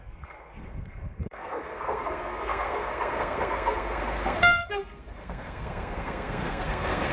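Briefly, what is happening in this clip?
Freight train arriving and passing on the line.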